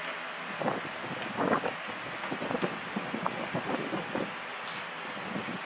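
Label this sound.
Lego bricks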